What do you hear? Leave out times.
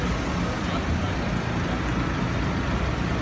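Street noise of vehicle engines running.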